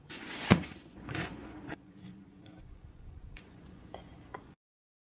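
Kitchen handling sounds: a plate and utensils scraping and clattering on a bamboo cutting board. There are two louder scrapes with a sharp knock in the first second or so, then a few light clicks, and the sound cuts off abruptly about a second before the end.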